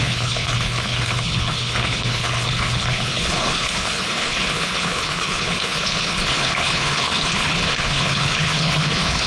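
Flour-and-egg-battered rabbit pieces deep-frying in hot peanut oil in a cast-iron skillet: a steady sizzle with scattered crackling pops, growing a little louder as more pieces go into the oil.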